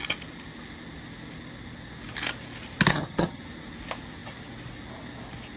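Handling noise from working on an e-bike motor controller: a few short clicks and knocks, the loudest a quick cluster about two and a half seconds in, over a steady low background hum.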